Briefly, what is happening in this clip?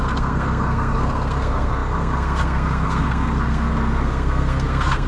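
Mack tanker truck's diesel engine running as it drives past on a wet road, with tyres hissing on the wet surface.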